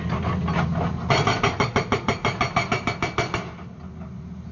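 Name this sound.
hydraulic breaker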